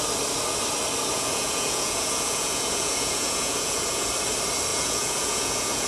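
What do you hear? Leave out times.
Steady, even roar of a kiln during firing.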